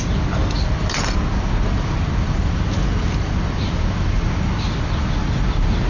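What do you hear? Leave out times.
Scissors and plastic zip ties worked at the base of a young bonsai trunk.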